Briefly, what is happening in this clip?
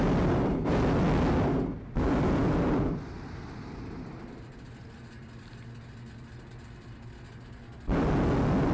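Hot-air balloon's propane burner firing.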